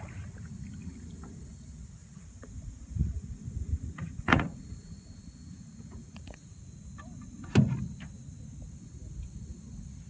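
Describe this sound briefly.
Canoe being paddled on calm water: splashing and dripping from paddle strokes in short clusters.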